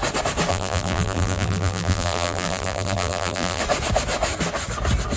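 A hand rubbing and polishing cream into a black leather loafer in quick, even back-and-forth strokes.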